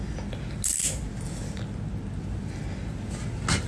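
A sharp plastic click about a second in, and a fainter one near the end, from handling a small makeup concealer tube, over a low steady room hum.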